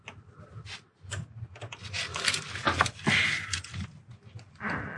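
Hand-tool work on a BMW N55 engine's Valvetronic servomotor: an irregular run of small metal clicks, taps and scrapes as the Torx screws and the motor are worked loose.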